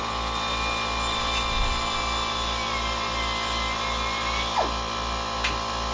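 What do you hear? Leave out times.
Power drill running with a steady high whine, drilling #40 pilot holes through a metal hole-pattern transfer strip into an aircraft tailplane spar.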